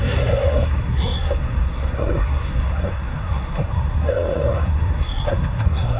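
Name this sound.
dog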